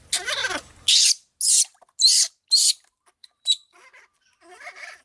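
Baby monkey crying while being bathed: a wavering whimper at first, then a run of short, high, shrill screeches about twice a second that grow fainter and sparser near the end.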